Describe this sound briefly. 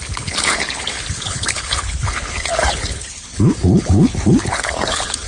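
Shallow water trickling and dribbling faintly, with scattered small splashes and clicks.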